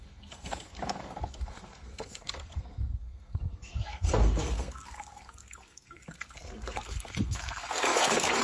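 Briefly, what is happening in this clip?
Water splashing and sloshing in a swimming pool as small die-cast toy cars drop in, with many short clicks and knocks scattered through.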